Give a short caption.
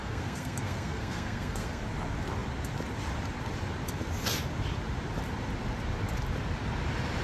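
Steady city street traffic noise: cars passing on the avenue alongside, an even wash of road sound with no single loud event.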